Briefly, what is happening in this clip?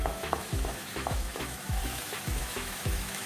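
Spatula stirring ginger-garlic paste into onions, dried red chillies and curry leaves frying in oil in a non-stick pan.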